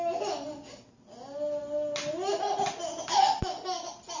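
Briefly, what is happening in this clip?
A baby laughing: repeated high-pitched bursts of giggles and squeals, with brief pauses between the bouts.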